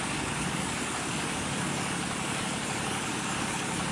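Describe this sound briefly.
Log-carriage bandsaw mill running steadily while its blade saws lengthwise through a teak log: a continuous machine drone under the hiss of the blade in the wood.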